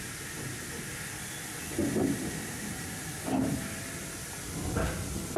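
Steam locomotive hissing steadily, with two short knocks a few seconds apart and then a cluster of sharp clanks near the end as its coupler closes on a wooden coach's coupler.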